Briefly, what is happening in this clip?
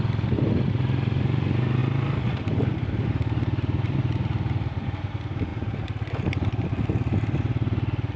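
Motorcycle engine running steadily while being ridden at low speed, a constant low drone.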